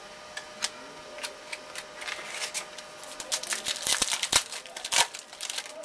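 Football trading cards being handled and sorted by hand: a run of soft flicks, clicks and crinkles, busiest about four to five seconds in.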